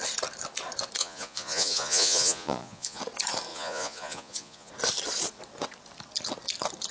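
Close-miked chewing of crisp pickled bamboo shoot strips: wet crunching and mouth clicks, busiest about two seconds in.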